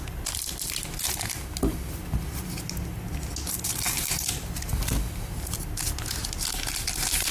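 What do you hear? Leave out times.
Foil trading-card booster pack being torn open and crinkled by hand, in several spells of sharp crackles.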